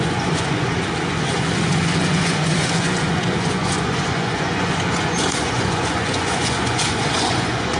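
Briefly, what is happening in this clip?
Outdoor background with a steady low hum, like a distant engine, and a light crackle of dry leaves now and then.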